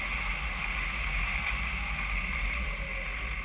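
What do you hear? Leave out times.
RC model airplane's motor and propeller running steadily in flight, heard from a camera on the plane, with wind rushing over the microphone.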